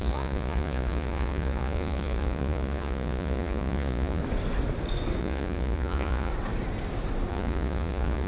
München-Flughafen, Munich 德國 - soundwalk
From Square, Then go into the Airport Terminal, Walking in Airport Terminal
Munich, Germany, 11 May, ~20:00